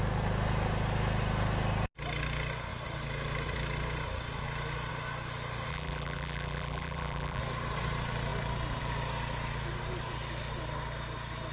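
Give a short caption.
Petrol engine of a DAKR Golem remote-controlled flail mower running steadily at working speed while cutting tall dry grass.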